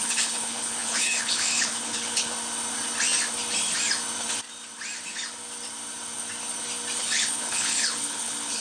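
Fanuc industrial robots' servo motors whining, the pitch rising and falling in short sweeps as the arms speed up and slow down, over a steady machine hum and hiss. The background level drops abruptly about halfway through.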